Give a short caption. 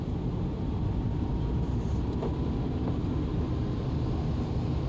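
Steady road and engine noise heard from inside the cabin of a Lada Granta driving on a wet road, a low, even rumble with tyre hiss from the wet surface.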